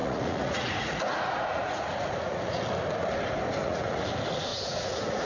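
Skateboard wheels rolling on smooth concrete, a steady loud rumble with a few light clicks.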